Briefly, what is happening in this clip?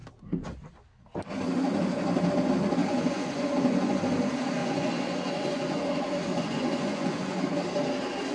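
A band saw running and cutting through a block of wood.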